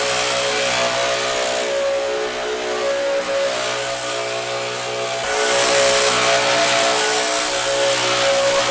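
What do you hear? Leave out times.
Gas backpack leaf blower engine running at high throttle, with the blast of air loud and steady. Its pitch drops and sweeps back up a few times as the throttle is let off and opened again.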